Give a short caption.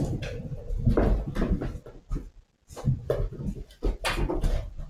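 Five-week-old kittens playing: scattered knocks, scuffles and scratching.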